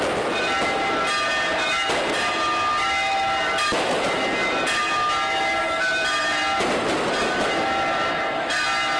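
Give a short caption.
Loud fireworks going off in an irregular string of bangs, over church bells ringing steadily.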